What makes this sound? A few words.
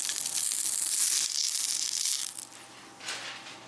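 frying oil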